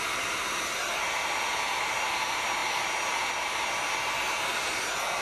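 Electric heat gun running, a steady rush of blowing air from its fan and heater, aimed at heat-shrink tubing on a cable end to shrink it. It cuts off with a click at the very end.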